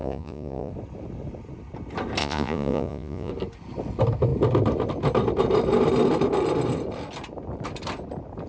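JCB 3DX backhoe loader's diesel engine working under load as the backhoe bucket digs and scrapes through stony soil, with rattles and knocks of stones against the steel bucket. Loudest from about four to seven seconds in.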